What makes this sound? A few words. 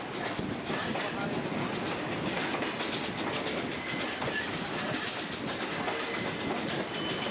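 steam whistle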